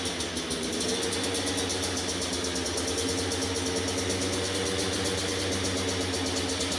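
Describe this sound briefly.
Kawasaki KX112 two-stroke single-cylinder dirt bike engine idling steadily on its stock exhaust, with a fast, even beat.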